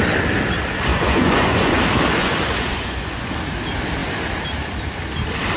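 Small waves breaking and washing up a sandy shore, swelling about a second in and easing off, with some wind rumble on the microphone.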